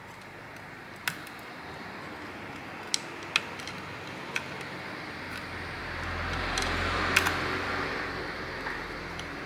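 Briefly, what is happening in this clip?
Metal tweezers clicking and tapping against a plastic speaker housing and its small wire connectors, with hand-handling noise of the housing. The clicks come irregularly.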